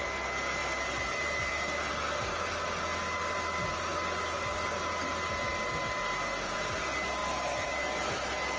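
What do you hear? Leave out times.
Handheld hair dryer blowing steadily while drying a dog's wet coat, its steady noise carrying a high whine.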